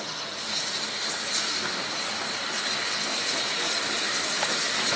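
BR Standard Class 9F steam locomotive coasting into the station, a steady hiss of steam that grows slowly louder as it approaches.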